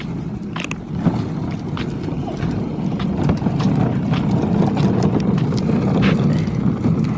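Hard plastic wheels of a child's ride-in wagon rolling over a concrete sidewalk: a steady rumble with scattered small clicks and knocks, growing louder as it nears.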